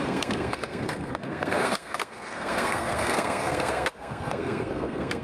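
Skateboard wheels rolling on concrete, a steady grinding roll broken by several sharp clacks of the board striking the ground and a ledge.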